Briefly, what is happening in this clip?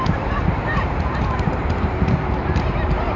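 Distant, indistinct voices of players and spectators calling out across a soccer field, over a steady low rumble.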